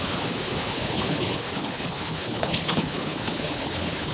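Busy street ambience: a steady wash of traffic and passers-by, with a few sharp clicks about two and a half seconds in.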